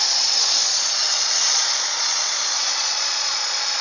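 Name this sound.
miter saw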